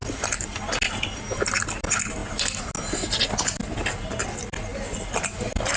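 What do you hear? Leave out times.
A person chewing grilled chicken close to the microphone, with irregular short mouth clicks.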